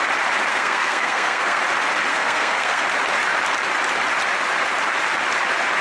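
A large audience applauding steadily: many people clapping at once, blending into a dense, even wash of claps.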